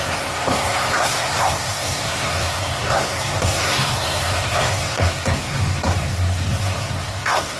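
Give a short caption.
Chopped water spinach (nari saag) sizzling as it is fried on full flame in a metal kadhai, cooking off the water the greens have released. It is stirred with a spatula that scrapes and clicks against the pan at irregular moments.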